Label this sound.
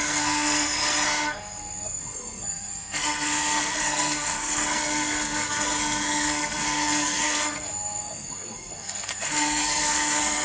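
CNC router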